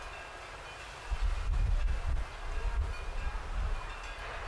shouzu, china, bells
spirit_bells, ringing, tower, china, shouzu